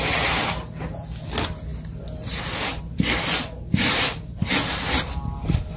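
Scratchy rubbing of a sponge on freshly applied cement render at the foot of a concrete column, in repeated strokes about one a second, with a few light knocks in between. The rubbing is the finishing pass that smooths the new render.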